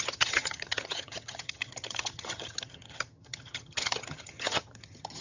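Crinkling and tearing of a card booster pack wrapper being opened by hand: a dense run of crackles that dies away about five seconds in.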